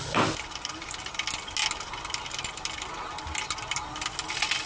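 Metal spoon scraping and clicking irregularly against a stainless steel kadhai as chopped onions and cashews are stirred and roasted in a little oil, over a faint sizzle.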